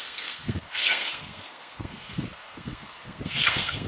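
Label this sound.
scythe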